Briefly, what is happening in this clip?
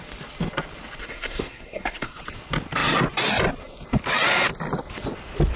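Cordless drill driving large screws into the top panel of a flat-pack shelf unit, in several short runs of the motor with small handling clicks between.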